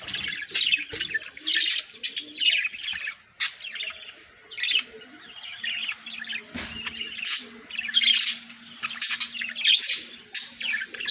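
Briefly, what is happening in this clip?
Caged budgerigars chirping in short, sharp calls.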